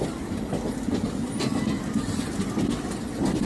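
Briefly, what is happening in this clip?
Moving passenger train heard from the coach door: the wheels run on the track with a steady rumble, broken by many irregular sharp knocks and clatters.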